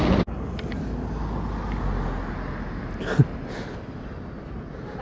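Roadside street ambience with road traffic, after a loud noise cuts off half a second in. Just over three seconds in, one short sound drops steeply in pitch.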